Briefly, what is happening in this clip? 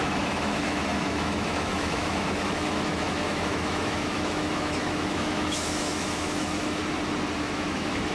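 Heavy diesel earthmoving machinery running.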